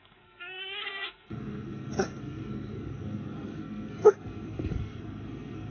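A house cat gives two short meows that rise in pitch. Then a steady low rumble sets in, and a small dog gives two short barks about two seconds apart.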